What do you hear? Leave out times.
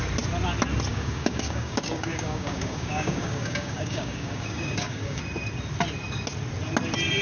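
Busy street-stall ambience: people talking in the background and traffic passing. Steel spoons click and scrape against steel trays and plates while chickpeas are served.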